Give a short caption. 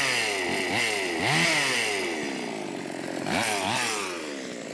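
Two-stroke chainsaw engine running with no cutting load, revved up and down again and again in short blips of the throttle, with only brief steady stretches between.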